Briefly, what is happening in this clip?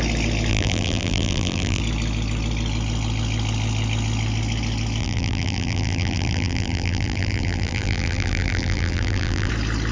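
2021 Dodge Charger R/T's 5.7-litre Hemi V8 running loud and steady through an exhaust with the mufflers and catalytic converters deleted.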